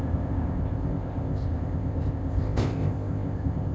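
Steady low background hum with faint noise beneath it, in a pause between recited verses. A brief faint swish comes about three seconds in.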